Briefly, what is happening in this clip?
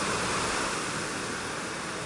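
Ocean surf washing over a shallow reef.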